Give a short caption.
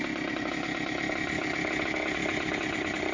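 Two-stroke single-cylinder engine of a 1975 Hodaka Dirt Squirt dirt bike idling steadily after its rebuild, with a fast, even putter that holds the same level throughout.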